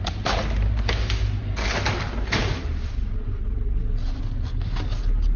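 Scattered clicks, knocks and rustling over a steady low rumble.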